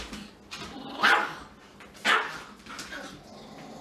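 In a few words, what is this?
dog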